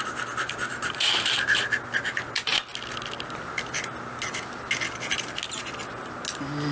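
Scratchy rustling with many scattered clicks, one sharp click a little under two and a half seconds in, and a short low hum near the end.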